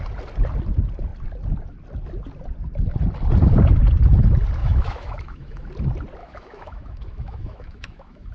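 Wind buffeting the microphone in gusts, with a strong gust about three and a half seconds in that dies down toward the end. A single faint click comes near the end.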